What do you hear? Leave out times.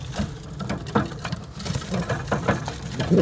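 Domestic pigeons shuffling in a nest box, with scattered light taps, scratches and feather rustles.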